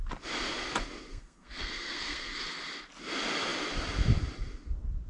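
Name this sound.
breathing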